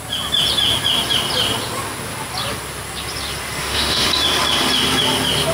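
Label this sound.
bird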